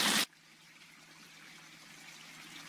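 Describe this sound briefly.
Water pouring from PVC pipe outlets into a koi pond and splashing on the surface, a steady rush.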